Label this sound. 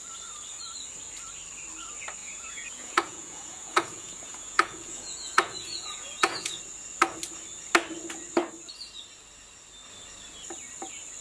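wood knocking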